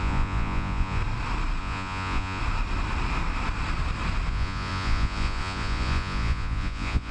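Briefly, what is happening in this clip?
Flying Fox XXL zipline trolley running fast along the steel cable, a loud, steady whirring whine, with wind rushing over the microphone underneath.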